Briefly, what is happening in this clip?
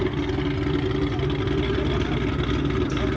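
Car engine held at high, steady revs during a burnout, loud and unbroken.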